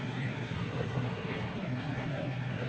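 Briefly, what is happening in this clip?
Steady road and engine noise of a moving vehicle heard from inside it, with a low engine hum.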